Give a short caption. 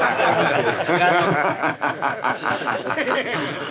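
Men laughing at someone.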